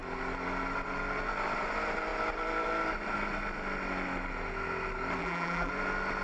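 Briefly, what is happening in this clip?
Stock 2008 Triumph Daytona 675's three-cylinder engine at full track speed, revs rising and falling through gear changes and corners.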